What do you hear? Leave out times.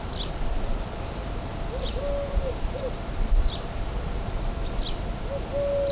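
A dove cooing.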